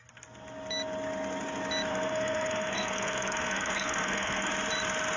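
Old film projector countdown effect: a projector running with a fast, steady clatter and a constant hum, and a short high beep about once a second as the leader counts down.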